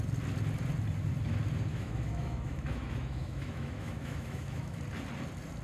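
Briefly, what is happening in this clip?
Water from a hose pouring and splashing onto a wet round slab, over a steady low rumble.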